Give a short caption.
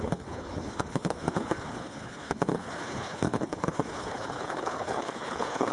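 Castillo fireworks display: aerial shells bursting in a rapid, near-continuous stream of bangs and crackling.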